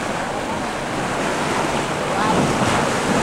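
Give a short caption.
Sea surf washing and lapping, mixed with wind buffeting the camcorder microphone.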